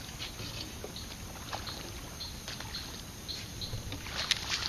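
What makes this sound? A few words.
marsh ambience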